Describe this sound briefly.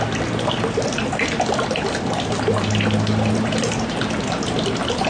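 Steady rain falling, a dense patter of many small drops.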